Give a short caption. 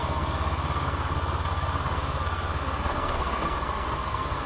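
Honda CBR500R's parallel-twin engine running close to the tank-mounted microphone with wind noise, rising in pitch a few times as the bike accelerates.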